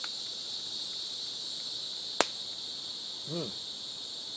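Steady, high-pitched chorus of insects shrilling. About two and a half seconds in there is one sharp click, and a moment later a brief hum from a man's voice.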